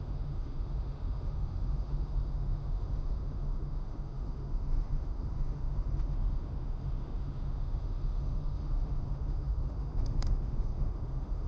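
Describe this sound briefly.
Car driving on a wet road, heard from inside the cabin: a steady low rumble of engine and road noise.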